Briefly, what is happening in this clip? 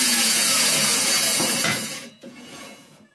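A table saw motor and blade run with a steady high whine while a crosscut sled is pushed through the blade.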